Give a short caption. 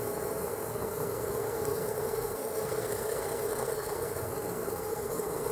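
Pressure washer running through a round surface cleaner on stamped concrete.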